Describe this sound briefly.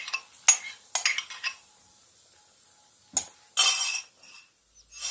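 Sausage and egg frying in a non-stick pan.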